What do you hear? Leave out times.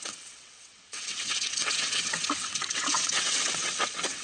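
Water poured onto a campfire's hot embers and ash, hissing and crackling as the fire is doused, in two pours with a short break between them. A few light knocks come first.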